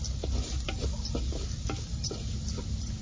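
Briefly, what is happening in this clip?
Wooden spatula stirring and scraping shallots and spices in a black cooking pan, a run of irregular scrapes and clicks over a steady low rumble.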